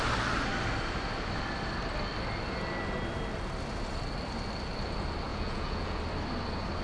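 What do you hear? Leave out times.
Road traffic on a city street.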